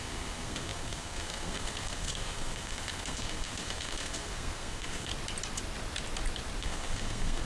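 Typing on a computer keyboard: a quick run of light key clicks that starts about half a second in and stops shortly before the end.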